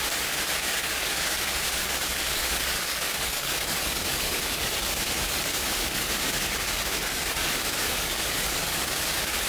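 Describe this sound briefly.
Steady rain falling on a surface, an even wash of drops with the odd louder drop.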